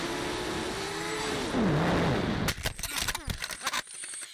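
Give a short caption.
Quadcopter motors and propellers whining in flight, heard through the onboard Mobius camera's microphone.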